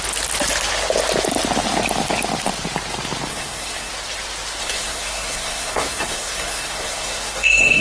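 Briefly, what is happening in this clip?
Steady hiss of falling water, like rain.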